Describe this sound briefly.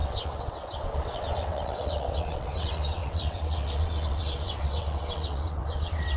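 A chorus of songbirds chirping and twittering in many quick, overlapping high notes, with a steady low rumble underneath.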